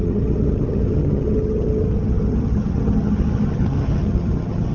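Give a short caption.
A Porsche sports car at track speed heard from inside the cabin.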